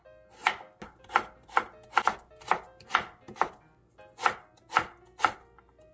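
Kitchen knife cutting and mincing a carrot on a wooden cutting board: about a dozen sharp knocks of the blade on the board, roughly two a second, stopping near the end.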